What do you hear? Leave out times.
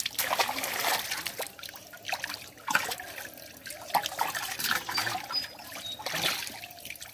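Carp crowded in a seine net thrashing in shallow pond water: irregular splashes over a steady trickling of water.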